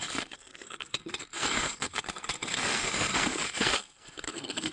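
Handling noise from a phone being set down and adjusted on rocks: crackling, scraping rubs on the microphone in irregular bursts.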